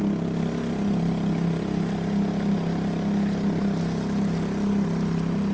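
Boat outboard motor running at a steady pitch as the boat moves at speed, with water rushing along the hull. It cuts in suddenly just after the start.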